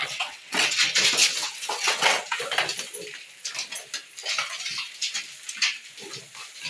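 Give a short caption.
A group of young pigs eating dry mixed feed at a trough feeder: irregular crunching, snuffling and clattering of snouts against the feeder.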